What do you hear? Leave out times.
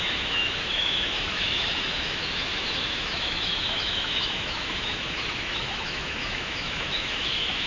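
Small forest songbirds singing over a steady background hiss.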